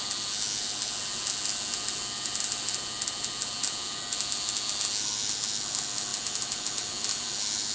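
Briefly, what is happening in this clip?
Electric tattoo machine buzzing steadily while its needle works ink into the skin of a forearm.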